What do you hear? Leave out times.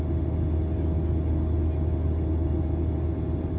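Steady jet engine and airflow noise inside an airliner's passenger cabin during the climb after takeoff: a deep, even rumble with a few faint steady hum tones over it.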